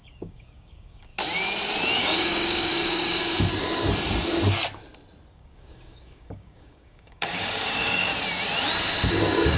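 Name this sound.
power drill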